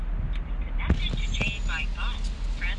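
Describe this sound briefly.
Steady low rumble inside a car's cabin.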